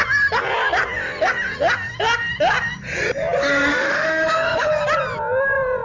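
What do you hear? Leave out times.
A dog barking and yelping in quick cries, mixed with long wavering howl-like whines.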